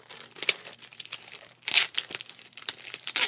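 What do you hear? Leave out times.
Large clear plastic bag crinkling and rustling in irregular bursts as it is handled and pulled around a packed item.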